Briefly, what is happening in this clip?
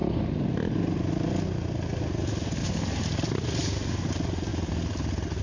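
Off-road dirt bike engine heard close up from the rider's own bike, running loudly and continuously, its pitch rising and falling again and again with throttle and gear changes on a forest trail.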